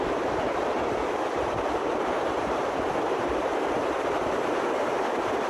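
Steady rushing noise of wind and surf, with uneven low rumbling from wind buffeting the microphone.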